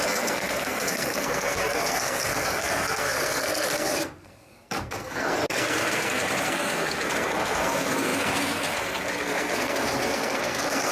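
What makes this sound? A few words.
spray foam gun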